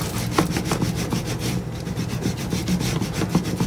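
Wooden rolling pin rolled back and forth over a slice of white sandwich bread on a hard worktop, pressing it flat: a soft, steady rubbing with many faint little clicks.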